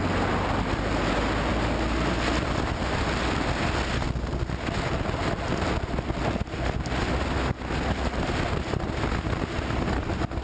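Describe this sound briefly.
Vintage speedway midget's engine running hard at racing speed, picked up by a camera mounted on the open car, with heavy wind buffeting the microphone.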